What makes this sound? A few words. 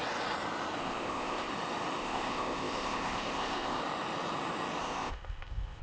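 gas torch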